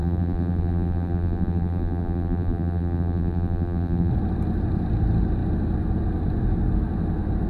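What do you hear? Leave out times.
Car engine idling steadily, heard from inside the cabin.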